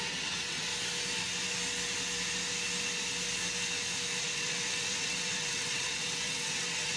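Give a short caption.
M7 railcar toilet flushing.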